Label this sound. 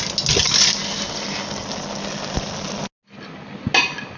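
aluminium foil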